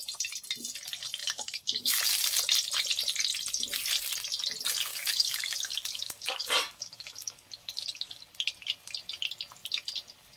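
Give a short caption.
Potato pieces frying in hot mustard oil in a kadai.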